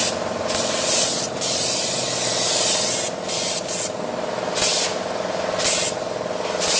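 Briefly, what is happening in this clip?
Polyurea spray gun hissing as coating is sprayed in repeated trigger bursts.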